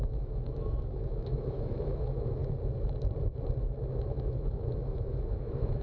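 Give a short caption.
Steady wind buffeting on the microphone of a camera moving with a road bike at riding speed, mixed with tyre and road noise.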